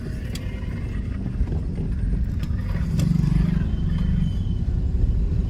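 Vehicle engine and road rumble from a vehicle being driven. The sound is steady and low, and gets louder about three seconds in.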